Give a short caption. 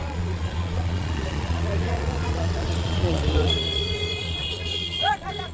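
Congested street traffic: a steady rumble of idling motorcycle engines with several long horn honks.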